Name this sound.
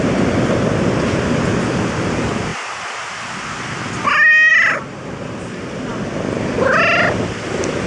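cat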